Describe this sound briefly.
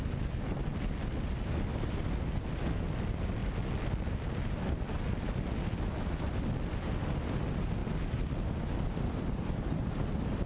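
Steady rush of airflow buffeting the microphone of a camera mounted on a radio-controlled Twin Otter model plane in flight.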